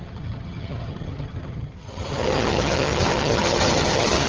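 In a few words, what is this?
fountain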